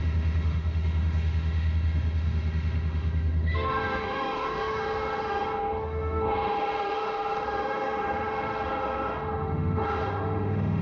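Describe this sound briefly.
EMD GP30 diesel locomotive running under power as it passes and pulls away, its engine a heavy, steady drone.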